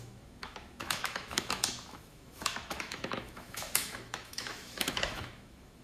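Bursts of crisp crackling and clicking as hands pull a slice out of a chocolate mille crepe cake, coming in several clusters over a few seconds.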